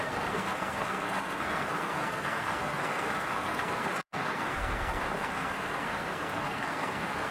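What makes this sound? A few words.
rain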